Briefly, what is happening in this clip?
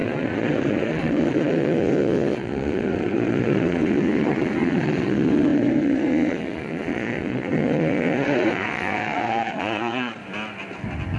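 Motocross bikes racing on a dirt track, several engines revving up and down in overlapping waves as the riders accelerate and change gear.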